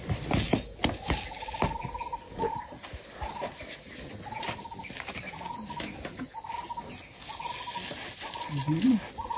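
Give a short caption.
A steady chorus of insects.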